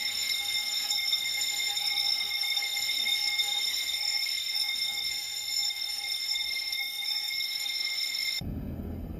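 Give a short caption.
Fire alarm bell ringing continuously, set off by the ceiling smoke detector under an aerosol smoke test.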